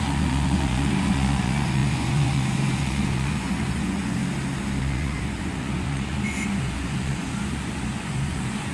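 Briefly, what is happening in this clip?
Ride-on floor scrubber machines running steadily on marble paving: a constant low motor hum under an even hiss.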